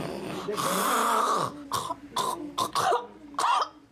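A woman's low, rough groan breaks into a long, harsh rasping burst, then a run of short, sharp coughs. The minister takes these sounds for the voice of darkness leaving her.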